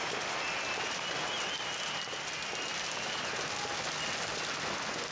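Large wooden falla structure burning, a dense steady crackling and popping of the fire with a thin high tone coming and going.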